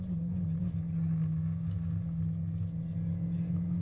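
Opel Astra GSi rally car's four-cylinder engine running hard at high revs, heard from inside the cabin, with tyre and road noise underneath. The engine note dips briefly just under a second in, then holds steady.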